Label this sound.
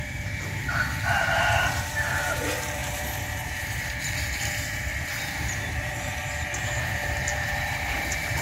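rooster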